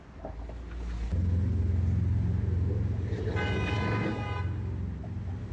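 A deep, steady vehicle rumble sets in about a second in, and a horn sounds once for about a second near the middle.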